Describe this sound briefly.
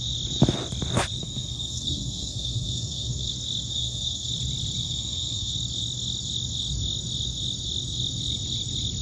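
Steady chorus of insects outdoors at dawn, a continuous high, finely pulsing trill, over a low steady hum.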